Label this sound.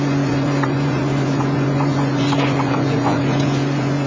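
machine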